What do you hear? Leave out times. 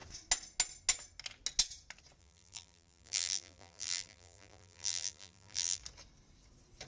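Ratchet wrench clicking in quick bursts while undoing bolts on a rusty steel motorcycle frame, with scattered sharp metal knocks.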